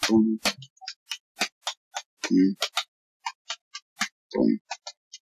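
Rapid ticking of an on-screen spinning name-picker wheel, about four or five sharp ticks a second, spacing out a little as the wheel slows.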